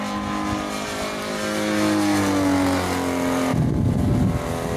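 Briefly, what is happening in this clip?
Zenoah G38 38cc two-stroke petrol engine of a giant-scale RC airplane turning a 20x8 propeller in flight.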